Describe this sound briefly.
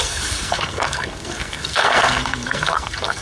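Fish thrashing in a drag net at the water's edge, splashing the surface in short bursts.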